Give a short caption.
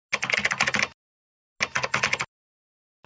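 Computer keyboard typing: seven short bursts of rapid key clicks with pauses between them.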